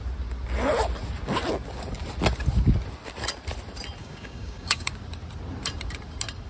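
Handling noise from a small metal SOTO camping stove: rustling and scraping for the first few seconds, then a series of short, sharp metallic clicks at irregular intervals.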